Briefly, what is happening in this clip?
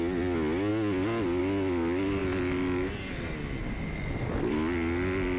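Dirt bike engine heard from on board while being ridden around a motocross track, its pitch climbing and dropping over and over as the throttle opens and closes and the gears change.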